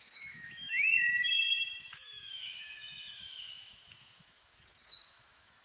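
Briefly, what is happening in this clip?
Birds calling in a forest, in separate short bouts. The calls mix quick high chirps that drop in pitch with lower whistled notes that glide up and down, over a faint steady background hiss.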